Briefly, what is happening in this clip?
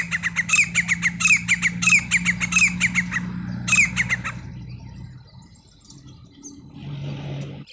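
Grey francolin calling.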